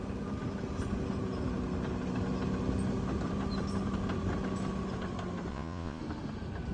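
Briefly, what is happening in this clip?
Caterpillar D6R XL bulldozer's diesel engine running under changing load, its pitch sagging and recovering several times, with a higher whine rising and falling along with it.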